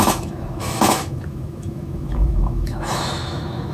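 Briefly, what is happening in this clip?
A person breathing out hard through the mouth and sighing several times after a mouthful of painfully spicy jajangmyeon noodles. The exhales are quiet and breathy.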